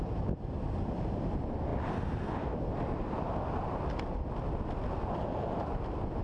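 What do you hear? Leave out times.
Airflow from a wingsuit flight blasting over the camera's microphone: a loud, steady wind rush.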